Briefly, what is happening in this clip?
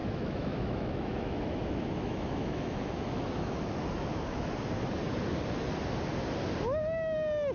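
A click and a short ringing chime.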